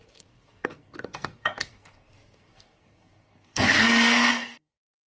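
A few light knocks and clicks, then the ELGI Ultra Stealth mixer grinder's 750 W motor runs for about a second with a steady whirr and hum and cuts off suddenly.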